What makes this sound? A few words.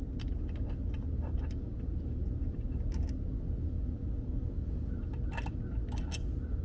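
ratchet wrench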